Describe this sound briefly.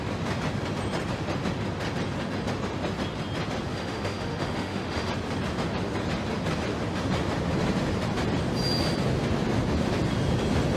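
HO scale model freight cars rolling across a model trestle bridge.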